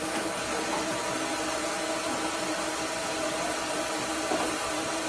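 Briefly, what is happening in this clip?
Steady hiss of steam escaping from a narrow-gauge steam locomotive being raised in steam after its fire is lit, with a steady hum under it.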